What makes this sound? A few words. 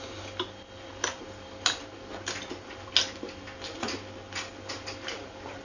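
eating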